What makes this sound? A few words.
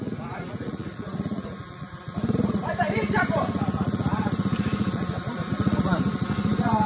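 motorcycle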